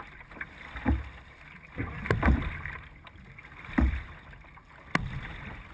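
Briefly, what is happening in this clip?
C1 sprint canoe being paddled at race pace, heard from a bow-mounted camera.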